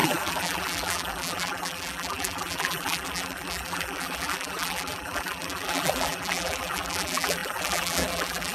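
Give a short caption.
Steady trickling of swimming-pool water.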